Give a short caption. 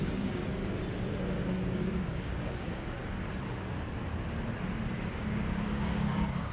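Street traffic: a steady low rumble of passing vehicle engines and tyres, with a vehicle horn tooting and people's voices in the mix.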